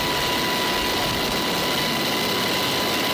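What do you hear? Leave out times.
UH-60 Black Hawk helicopter hovering, heard from its open cabin door: a loud, steady rush of rotor and engine noise with a constant high whine running through it.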